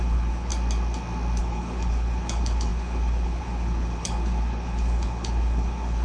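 Air conditioner running on full blast, a low steady hum that swells and fades about once a second, with a scattering of light sharp clicks and taps over it.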